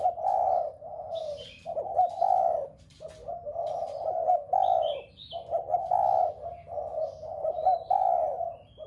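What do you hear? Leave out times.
Spotted doves cooing, one coo phrase after another with hardly a break, with faint high chirps from small birds above them.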